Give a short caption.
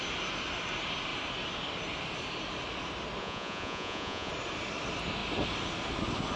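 Jet engines of a taxiing three-engined Dassault Falcon business jet running at idle thrust: a steady jet whine and hiss that swells and eases several times as the aircraft rolls toward and past.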